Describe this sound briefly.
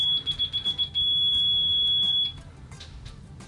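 Extech MN35 multimeter's continuity beeper sounding a steady high-pitched tone, the signal that its probe tips are shorted together and continuity is found.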